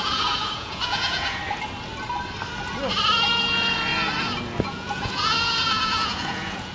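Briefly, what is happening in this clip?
Herd of goats bleating, one wavering call after another, some overlapping.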